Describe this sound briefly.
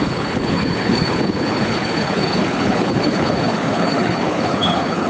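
PKP Intercity EP07 electric locomotive and its passenger coaches passing close by under a station train shed.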